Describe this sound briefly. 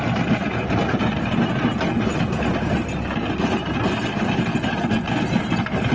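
A Mahindra Sarpanch tractor's diesel engine runs steadily under load while its PTO-driven Shaktiman rotavator churns dry soil, with a continuous rattling clatter from the tiller.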